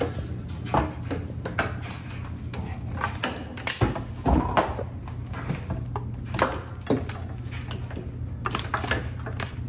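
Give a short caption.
Irregular clattering, clinking and knocking of metal as a drum drain-cleaning machine and its cables are handled and set up, with the machine not yet running, over a steady low hum.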